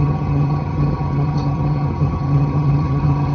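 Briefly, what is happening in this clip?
Electric passenger train heard from the driver's cab: a steady whine from the traction equipment over the rumble of the wheels on the rails.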